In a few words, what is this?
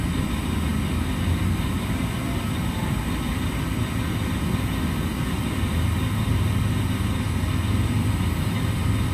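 machine hum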